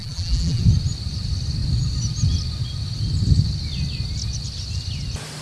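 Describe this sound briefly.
Outdoor insect drone, one steady high buzz, with many short bird chirps over it and a strong, uneven low rumble underneath.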